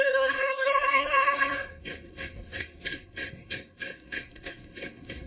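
A toddler cries in one long, steady wail that breaks off about two seconds in. A spice mill then grinds in quick rasping strokes, about three or four a second.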